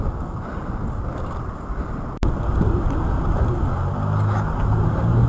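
Wind buffeting the microphone of a bicycle-mounted camera while riding, a rough low rumble, broken by a sudden dropout and click at an edit about two seconds in. In the second half a steady low hum joins.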